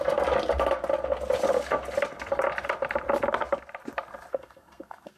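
Casters of a small wooden plant dolly, loaded with a heavy potted ficus, rolling over rough concrete paving: a steady hum with a dense rattle of clicks. The rolling stops about three and a half seconds in, leaving a few light knocks.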